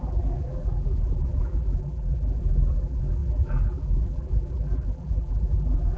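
A low, steady rumble, with a few faint brief sounds above it about halfway through.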